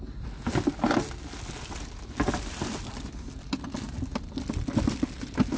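Plastic wrapping crinkling and rustling as a car armrest is handled, with scattered clicks and knocks from the armrest's plastic parts; the loudest knocks come about half a second in.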